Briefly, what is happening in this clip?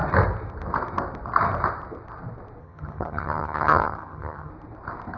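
Bearded dragon biting and chewing crickets: irregular crunches and sharp clicks, in several bursts.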